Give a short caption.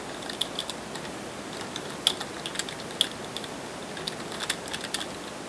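Typing on a computer keyboard.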